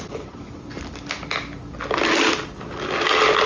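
Plastic snack wrapper crinkling and rustling as it is handled and pulled open, with a few sharp crackles at first and two louder bursts of rustling, one in the middle and one near the end.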